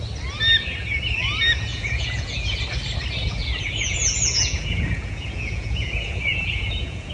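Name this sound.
bird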